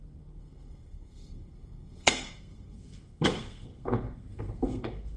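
Sharp metal knocks as a steel knife blade is set into a bench vise and the vise's handle bar is worked: two loud knocks a little over a second apart, then a few lighter clanks.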